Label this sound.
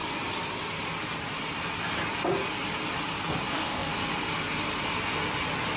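background noise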